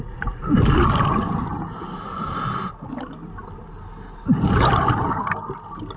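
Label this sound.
scuba regulator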